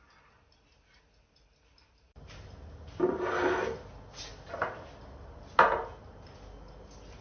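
Handling noise on a kitchen counter: a scraping rub lasting under a second, then two short knocks about a second apart, the second the loudest.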